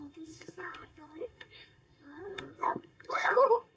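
Young children talking in short bursts of speech, loudest a little after three seconds in.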